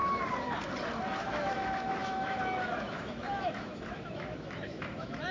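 Voices shouting and calling out around a football ground, several overlapping, with one long drawn-out call about one and a half seconds in.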